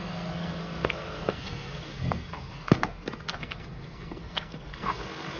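Small cardboard box being handled and opened, with a quick run of sharp crackles and clicks about three seconds in.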